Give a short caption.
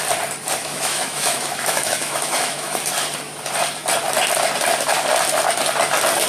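Ice cubes clinking and rattling against each other and a plastic cup as a hand adds and settles them in the cup.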